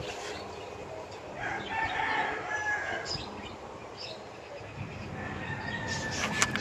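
A rooster crows once, faintly, about two seconds in, with a weaker call later on. A few short clicks come near the end.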